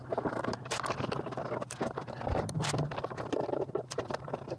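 Small screws being backed out of the lid of the antenna's matching box with a small screwdriver and set down on a wooden table: an irregular scatter of light clicks and taps.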